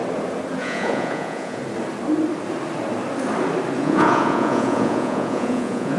tondatei.de: klosterkirche roggenburg
klosterkirche, glocken, gebimmel
11 September, ~10:00